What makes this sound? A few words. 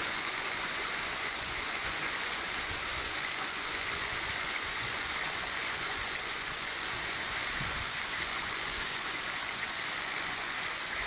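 waterfall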